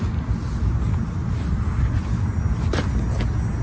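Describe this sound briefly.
Outdoor ambience: a steady low rumble with a few faint clicks.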